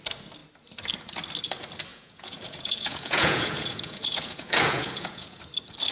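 A door being unlocked and opened by hand: a bunch of keys jingling and the lock and handle clicking and rattling irregularly, with two louder scraping rushes midway.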